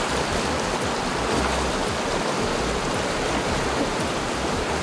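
River rapids rushing over boulders: a steady, even hiss of fast white water.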